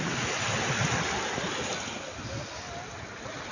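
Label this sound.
waves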